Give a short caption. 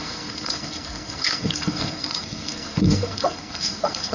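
Twenty-day-old German Shepherd puppies giving short high-pitched calls in quick runs.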